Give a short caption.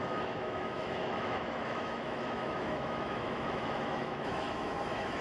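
Jet airliner engines: a loud, steady rumble with several high whining tones held over it.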